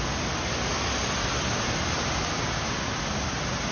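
Steady city traffic noise, a low rumble under an even hiss, cut off abruptly near the end.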